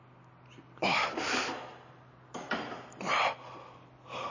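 A man gasping for breath and coughing hard, about five sharp noisy exhales starting about a second in, out of breath from a heavy lifting set.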